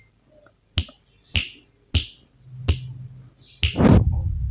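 Fingers snapping five times, about every two-thirds of a second, then a louder, longer noise near the end.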